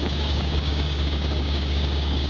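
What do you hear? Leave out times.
Fishing boat's engine running steadily under way, with water rushing past the hull and wind on the microphone.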